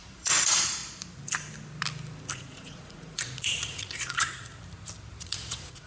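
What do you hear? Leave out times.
Small plastic slime pots being handled and their lids opened.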